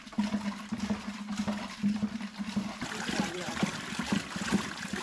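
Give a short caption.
Traditional rope-pulled wooden churn (madani) spinning back and forth in a clay pot of watered-down fermented buffalo-milk curd, the liquid sloshing and splashing with each pull as it is churned into butter.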